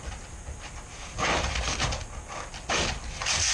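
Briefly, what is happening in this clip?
Utility knife scoring a peel-and-stick vinyl plank along a metal straightedge in several short scraping strokes.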